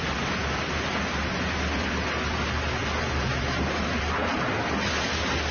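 Sawmill band-saw headrig and log conveyor running as a log is fed into the saw: a steady dense mechanical noise over a low motor hum, a little louder about four seconds in.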